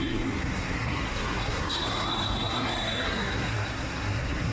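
Street traffic noise: a steady rumble of road vehicles, with a brief high-pitched tone about two seconds in.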